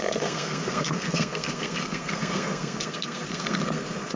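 Light scattered clicks and scrapes of a knife and hands handling wet channel catfish, nicking them under the gills to bleed them out.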